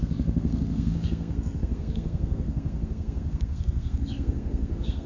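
A steady low engine drone runs throughout, with several short, high, falling bird chirps over it.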